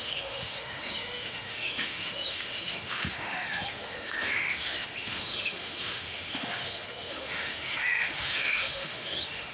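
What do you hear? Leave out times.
Birds calling outdoors: many short, scattered calls over a steady background.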